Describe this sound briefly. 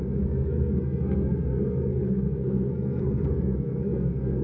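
Underwater treadmill for dogs running, heard through a camera below the water: a steady low rumble and hum, with faint scattered ticks.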